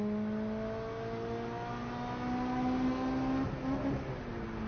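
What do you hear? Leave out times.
Honda Civic's four-cylinder engine under hard acceleration, heard inside the cabin.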